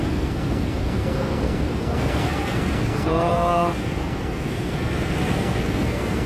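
Steady low engine rumble filling a roll-on/roll-off ferry's vehicle deck, with voices of passengers in the background and a short held tone, louder than the rest, about two and a half seconds in.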